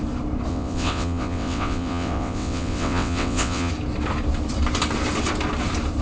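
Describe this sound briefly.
Sheets of paper being handled and flipped over, with scattered light rustles and taps over a faint steady hum.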